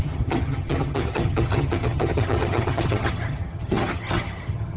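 Boots stomping on a thin layer of snow over grass: a quick, irregular run of sharp taps, several a second, thinning out after about four seconds.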